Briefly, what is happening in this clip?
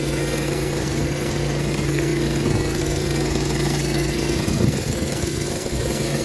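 Pressure washer engine running steadily under load, with the hiss of high-pressure water from a rotary surface cleaner being worked over a rubber wet pour surface.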